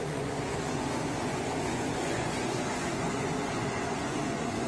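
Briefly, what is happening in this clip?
Field of dirt super late model race cars running laps, their V8 engines making a steady, loud, unbroken drone.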